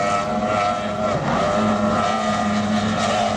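Racing powerboat's twin outboard engines running at high speed: a steady engine drone with a couple of brief dips in pitch.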